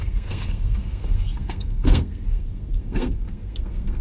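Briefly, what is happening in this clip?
Cabin sound of a Toyota sedan moving slowly: a steady low engine and road rumble with scattered irregular clicks and knocks.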